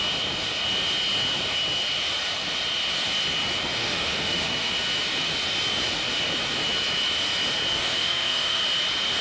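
Boeing 737-200's Pratt & Whitney JT8D low-bypass turbofan engines running at taxi power: a loud, steady jet rush with a constant high-pitched whine.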